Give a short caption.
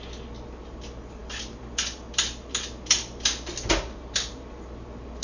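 A Korean radish being peeled by hand: about a dozen short, sharp scraping strokes of the blade in quick runs.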